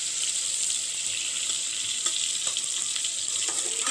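Soaked soya chunks sizzling steadily in hot oil in an aluminium pot, with a few faint clicks of the ladle against the pot.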